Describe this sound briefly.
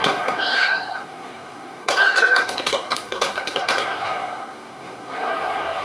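Small motorized cat coin-bank toy whirring as its lid opens.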